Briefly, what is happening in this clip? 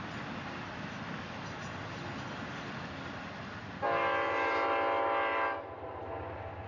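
Freight train rolling past, a steady rumble and rattle of wheels and cars on the rails.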